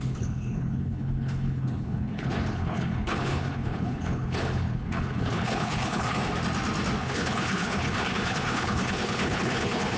Sec., Roosevelt Rd., 大安區 - Construction noise
Construction noise
Zoom H4n
16 June 2011, ~17:00